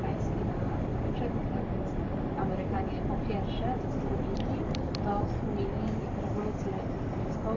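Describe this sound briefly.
Steady engine and road noise inside a lorry cab cruising at about 43 mph, with radio talk faintly underneath.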